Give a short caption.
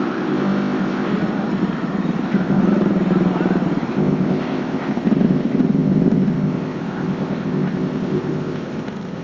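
Busy street traffic of small motor scooters passing close by, their engines swelling and fading one after another over a steady traffic hum.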